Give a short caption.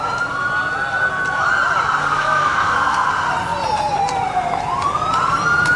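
Police sirens sounding.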